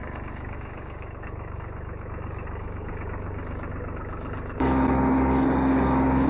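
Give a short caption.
1981 Kubota B7100 HST tractor's three-cylinder diesel engine running steadily.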